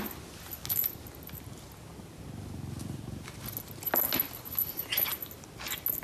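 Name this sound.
metal jingle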